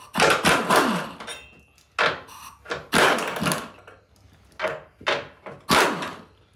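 Pneumatic impact wrench run in several short bursts, undoing the nuts on a bumper.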